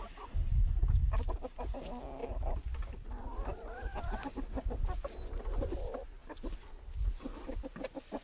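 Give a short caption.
A flock of hens clucking in and around a pen.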